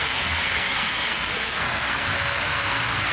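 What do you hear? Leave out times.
HO scale model freight train rolling close by on sectional track: a steady rushing hiss of metal wheels on the rails.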